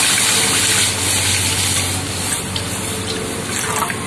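Milk pouring from a bowl into a wide pan of milk: a splashing gush that thins to a trickle and fades.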